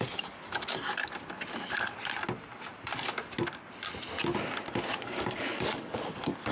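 Antenna cables being pulled by hand through a plastic roof cable gland: an irregular run of small clicks, scrapes and rustles of cable and plastic.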